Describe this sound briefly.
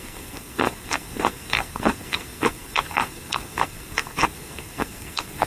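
Close-up eating sounds: irregular light clinks of a metal fork and spoon on ceramic plates, with chewing and the crunch of cucumber slices.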